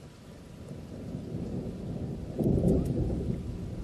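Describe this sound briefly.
Recorded thunderstorm ambience.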